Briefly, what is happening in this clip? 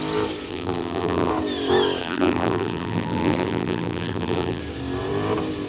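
Dodge Challenger doing donuts: the engine revs up and down over and over while the rear tyres squeal and skid on the asphalt.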